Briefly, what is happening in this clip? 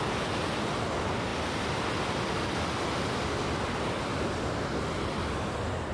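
Waterfall and river rapids rushing steadily, a continuous even wash of water noise.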